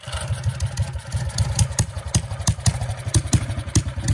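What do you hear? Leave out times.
Mini bike's small gas engine running with rapid, uneven firing, growing louder as it is revved. After a cut, it runs under way with its pitch rising and falling as the throttle opens and closes.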